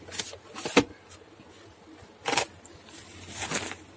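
Sharp clicks and knocks of a plastic cargo drum's metal locking ring and lid being handled, twice in the first second or so, then swishes and rustling as packed clothes and goods are moved about inside the drum.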